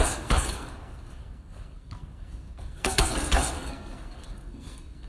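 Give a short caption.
Boxing gloves hitting a hanging heavy bag in short combinations: quick runs of sharp thudding punches.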